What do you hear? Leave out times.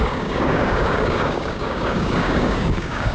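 Skibob skis sliding fast over packed snow, a steady rough hiss that swells and dips, mixed with wind buffeting the microphone.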